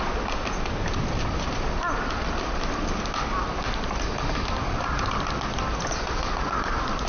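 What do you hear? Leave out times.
Wild birds calling in winter woodland: many short, high chirps.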